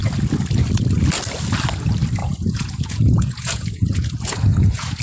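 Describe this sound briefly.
Water splashing and sloshing against the side of a small fishing boat, with wind buffeting the microphone and several short sharp clicks or knocks.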